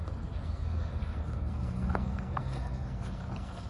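Low, steady outdoor background rumble with a faint hum, and a couple of faint short ticks about two seconds in.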